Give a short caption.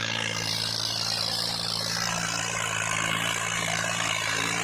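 John Deere 5210 tractor's three-cylinder diesel engine running steadily under load, dragging a weighted disc harrow through soft tilled soil.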